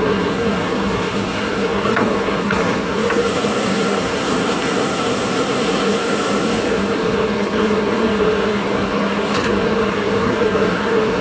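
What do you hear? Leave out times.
Excavator engine and hydraulics running steadily, heard from inside the closed cab, with a steady tone over the engine noise.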